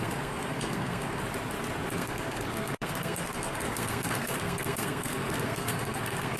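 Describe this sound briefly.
Wire whisk beating whipping cream by hand in a glass bowl, thickening it: faint, irregular clicks of the wires against the glass.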